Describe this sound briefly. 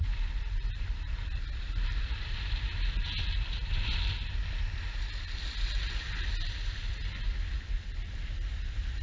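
Wind rumbling on the camera microphone over a steady hiss of small waves washing against the seawall's rocky edge.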